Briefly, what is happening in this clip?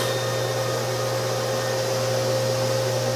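Table saw running steadily while cutting a shallow dado in a small piece of 1/2-inch plywood. Three stretches of the blade cutting wood sound over the motor's hum.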